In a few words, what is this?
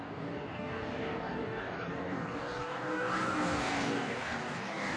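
race car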